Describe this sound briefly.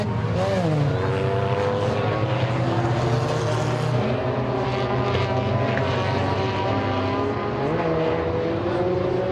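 Several compact stock cars racing on a dirt oval, their engines revving up and falling away over and over, several at once, as the cars go by.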